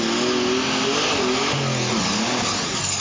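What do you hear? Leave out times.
Turbocharged super stock pulling tractor's diesel engine running hard under load.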